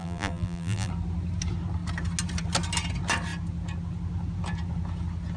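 Scattered light clicks and ticks as plastic zip ties are threaded through a car's plastic honeycomb grille, over the steady low hum of an idling engine.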